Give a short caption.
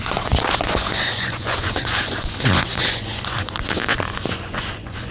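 Irregular crackling and rustling clicks.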